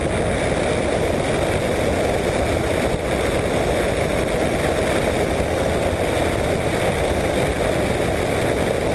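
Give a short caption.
Apollo Jet Star microlight trike in cruising flight: its engine and pusher propeller run in a steady, unchanging drone, mixed with the rush of airflow over a wing-mounted camera.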